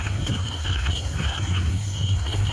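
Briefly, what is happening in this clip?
Night insects chirping in steady, even pulses over a low rumble of the net and boat being handled.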